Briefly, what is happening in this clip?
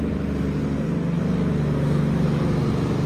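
Loaded heavy diesel truck pulling hard up a steep grade, its engine a loud low drone whose pitch shifts a few times as it climbs.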